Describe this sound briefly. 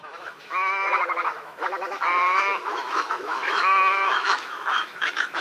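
Heron calling.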